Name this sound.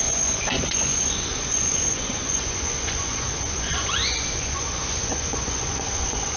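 insect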